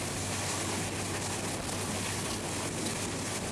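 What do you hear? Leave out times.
Steady running noise of a passenger train at speed: wheels and carriages rumbling, with a constant low hum underneath and wind buffeting the microphone held out beside the coach.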